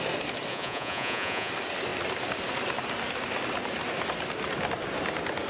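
Model railway trains running on an exhibition layout, their small wheels making rapid fine clicks over the track against a steady background noise.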